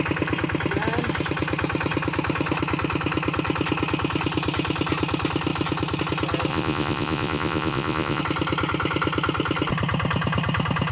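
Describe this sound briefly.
The single-cylinder diesel engine of a Quick Impala two-wheel hand tractor idling steadily with an even firing rhythm.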